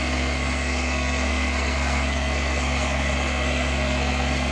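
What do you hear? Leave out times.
Kartar crawler combine harvester's diesel engine running steadily with a constant hum.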